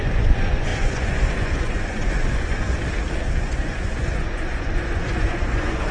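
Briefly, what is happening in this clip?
Wind on the built-in microphone of a DJI Action 3 action camera riding on a moving bicycle: a heavy low rumble under a steady rush of air that swells and eases.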